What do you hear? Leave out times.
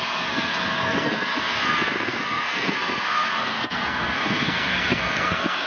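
Bombardier CRJ regional jet's engines running at idle.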